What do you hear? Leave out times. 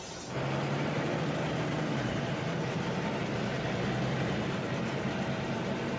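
Waterfall roaring: a steady rushing noise of falling water.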